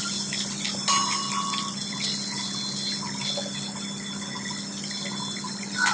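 Wheat-flour papdi deep-frying in hot oil in a steel kadhai on a low flame, a steady gentle sizzle, with a few sharp metal clinks as a wire spider strainer knocks against the pan, about half a second in and again near the end.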